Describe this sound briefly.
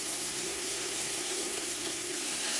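Shallots, garlic and chicken intestines sizzling in a hot stainless steel frying pan.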